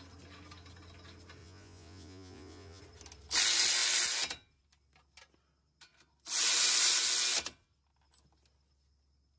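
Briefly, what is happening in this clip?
Metal clinks and knocks as a brake caliper bracket is fitted over the rotor and its bolts are started by hand.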